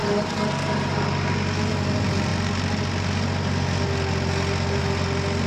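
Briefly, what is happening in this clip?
Ford diesel tractor engine running steadily while driving and mowing.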